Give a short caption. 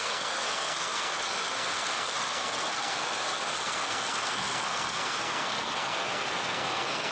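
O-gauge model train, a Weaver Chessie System GE U25B diesel pulling loaded coal hoppers, rolling past close by: a steady noise of metal wheels running on the track.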